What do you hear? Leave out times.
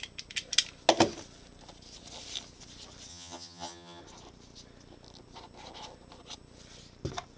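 Small cardboard card box being slit open with a blade and handled.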